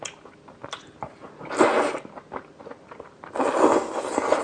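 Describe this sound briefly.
Close-miked eating of cooked whole octopus: steady wet chewing and biting, full of sticky mouth clicks.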